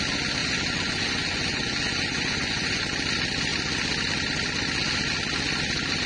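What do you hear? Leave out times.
Vertical band sawmill running steadily, its blade cutting lengthwise through a large log on the carriage, with a steady machine hum under the cutting noise.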